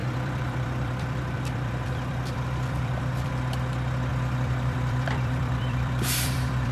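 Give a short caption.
Garbage truck engine idling.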